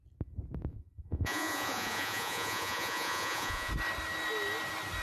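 A few knocks from handling, then about a second and a half in a hair dryer comes on abruptly and blows steadily, with a thin high whine from its motor.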